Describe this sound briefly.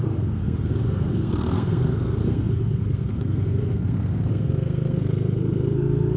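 Pit bike engine running close up on the rider's own bike, revving up and down as it rides a dirt track, with the pitch rising and falling several times.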